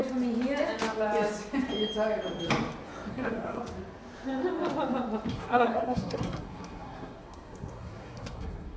International Criminal Tribunal for the Former Yugoslavia Den Haag, Netherlands - ICTY Ambience
Ambience of a corridor and one of the courtrooms at the ICTY, Den Haag